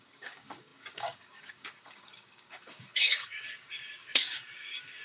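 Metal spatula scraping and clanking against a wok as stir-fried noodles are tossed, in irregular strokes, the loudest about three and four seconds in.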